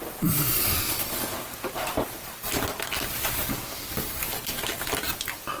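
Plastic model-kit parts and sprues being handled: a faint rustle and crinkle about half a second in, then a few scattered light clicks and taps.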